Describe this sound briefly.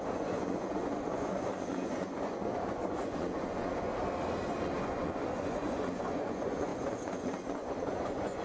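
Triple Crown RoadRailer trailers rolling past close by on their rail bogies: a loud, steady rumble of steel wheels on rail, with occasional clicks as wheels cross rail joints.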